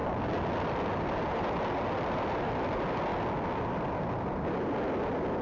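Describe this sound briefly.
Steady rush of wind and road noise on a camera riding on a moving motorcycle, an even, unbroken sound with no distinct engine note.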